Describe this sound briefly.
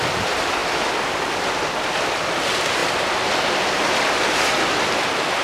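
Sea waves breaking over and around a rocky shore: a continuous rushing wash of surf and foam that swells and eases slowly.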